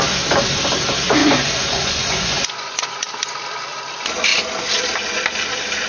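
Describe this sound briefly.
A kitchen knife chopping zucchini and yellow squash on a wooden cutting board, with scattered sharp knocks of the blade on the board.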